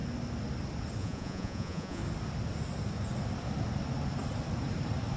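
Outdoor ambience of insects droning steadily at a high pitch, with a low rumble underneath.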